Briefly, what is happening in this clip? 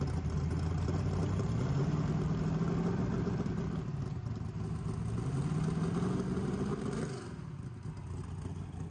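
Steve Morris 540-cubic-inch twin-turbo big-block V8 running on its first start-up, its tune still rough.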